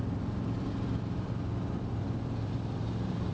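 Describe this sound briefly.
Robinson R22 helicopter's piston engine and rotor running steadily in flight, heard from inside the cockpit as an even, constant low hum.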